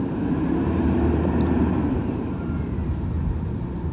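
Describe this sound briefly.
Garbage truck's diesel engine running and revving as it collects curbside carts, with scattered knocks and bangs from the carts.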